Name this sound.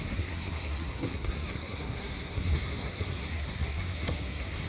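wind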